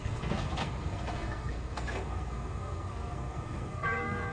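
Steady hum of a stopped CTA 'L' rail car with a few light clicks, then about four seconds in the door-closing chime sounds its first note, the warning that the doors are about to close.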